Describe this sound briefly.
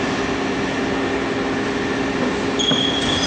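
A basketball bounces a few times on a hardwood court as a free throw is prepared, over a steady hum in the hall.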